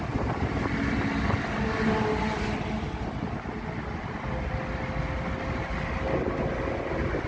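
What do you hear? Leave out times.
Steady road and wind noise inside a Maruti Suzuki Eeco van cruising at highway speed.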